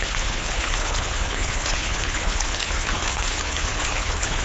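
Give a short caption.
Rain pattering and dripping on wet leaf litter and foliage.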